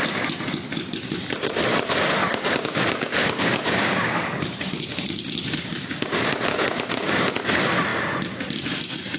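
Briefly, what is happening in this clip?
Aerial fireworks bursting overhead in a continuous barrage of rapid crackling pops and bangs.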